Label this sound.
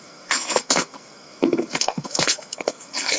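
plastic wrap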